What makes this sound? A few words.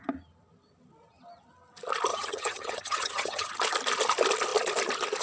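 water splashing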